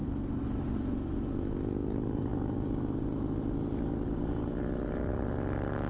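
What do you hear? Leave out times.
Harley-Davidson Dyna's V-twin, through a Bassani Road Rage 2-into-1 exhaust, heard from the rider's seat while cruising.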